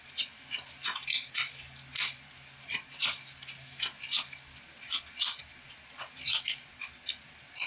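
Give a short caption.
Trading cards handled and set down during play.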